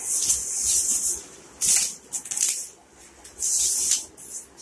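Small paper cards rustling and sliding on a floor mat as a child's hands scatter and gather them, in several short bursts.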